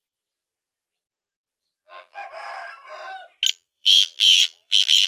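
Black francolin (kala teetar) calling. A quieter lead-in about two seconds in is followed near the end by several loud, rasping notes in quick succession.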